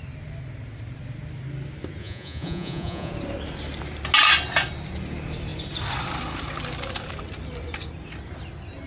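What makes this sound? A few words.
pouring water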